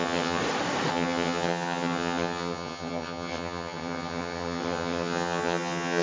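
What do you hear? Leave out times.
Sea surf.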